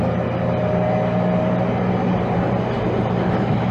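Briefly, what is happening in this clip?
JR Kyushu 813 series electric train heard from inside the motor car while running, with the Toshiba GTO VVVF inverter and traction motors humming steadily.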